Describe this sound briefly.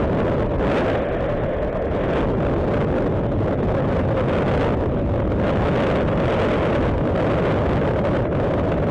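Motorcycle riding at steady cruising speed: loud wind rushing over the microphone mixed with the steady running of the bike's engine.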